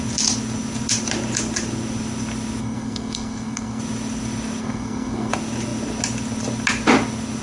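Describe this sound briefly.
An African grey parrot's beak and mouth making sparse, sharp clicks as it bites at and eats watermelon flesh.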